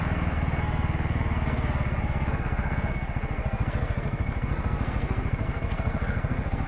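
Single-cylinder 300cc dual-sport motorcycle engine running steadily at low revs, a rapid even pulse with no revving.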